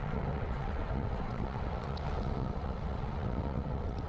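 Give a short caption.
Wind rushing over the microphone of a camera on a racing bicycle moving at about 40 km/h: a steady low rumble.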